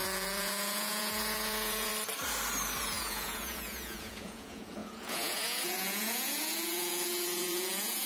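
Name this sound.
electric drill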